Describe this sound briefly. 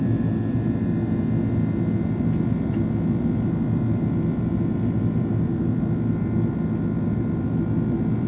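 Cabin noise of a Boeing 767-400ER climbing after takeoff, heard inside the cabin beside the wing.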